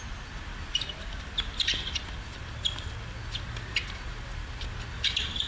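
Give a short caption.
Tennis ball struck by racket strings during a doubles rally.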